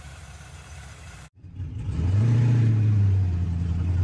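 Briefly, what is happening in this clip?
LS V8 engine running.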